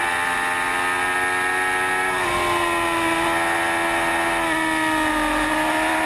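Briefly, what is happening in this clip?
Sport motorcycle engine running at high revs at full speed, with wind rushing past.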